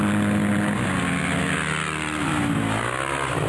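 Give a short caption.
Off-road motorcycle engine revving hard and easing off again and again, its pitch climbing with each burst of throttle and dropping away.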